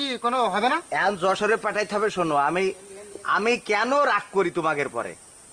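Men talking in Bengali, in back-and-forth dialogue with short pauses, over a faint steady hiss.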